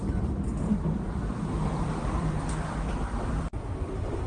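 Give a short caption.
Steady rumble of an electric intercity train running, heard from inside the carriage, with a few light clicks over it.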